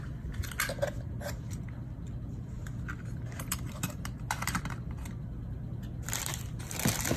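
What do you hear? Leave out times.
Plastic packaging bags crinkling and rustling in irregular bursts as lock parts are unwrapped and pulled from a cardboard box.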